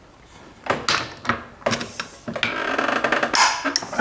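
Torque wrench and socket on a small-engine flywheel nut: a few metal clicks as the socket goes on, then a rapid run of ratchet clicks as the nut is tightened, with one sharp louder click about three and a half seconds in.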